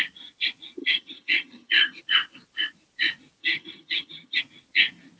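A woman doing breath of fire: short, fast, forceful breaths through the nose with the stomach pumping, in an even rhythm of about two puffs a second.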